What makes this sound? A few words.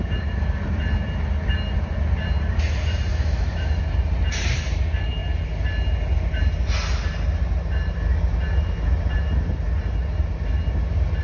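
locomotive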